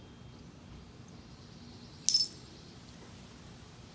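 A single short, bright clink of a hard object being knocked, about two seconds in, with a brief high ring.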